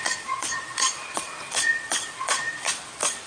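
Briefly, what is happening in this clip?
A small hatchet digging into loose forest soil.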